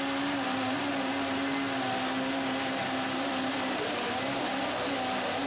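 Drill reaming out a rivet hole in a steel hull plate, its motor running steadily with a strong hum whose pitch sags slightly now and then as it is pressed up into the hole.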